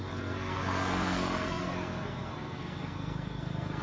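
A motor vehicle's engine hums steadily and grows louder about a second in, then eases off. Near the end its sound turns to a fast, even pulsing.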